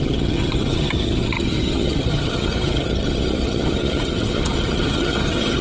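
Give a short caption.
Motorcycle engine running while riding a gravel trail.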